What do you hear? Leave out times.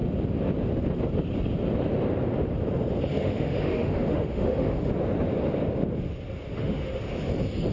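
Loud, steady wind rumble buffeting the microphone of a rider sliding fast down a snowy slope, with the scrape of sliding over the snow underneath.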